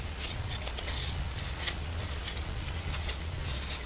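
Layered paper flower petals bent open by hand, giving faint, scattered paper rustles and crackles over a steady low hum.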